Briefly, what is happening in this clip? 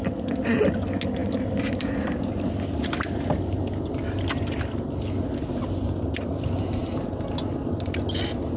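A small boat's engine running steadily at an even pitch. Scattered sharp clicks and knocks sound over it.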